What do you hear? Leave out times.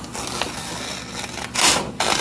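Small scissors cutting through a sheet of paper along a traced circle: a handful of separate snips with short gaps between them.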